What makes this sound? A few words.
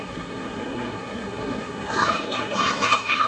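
children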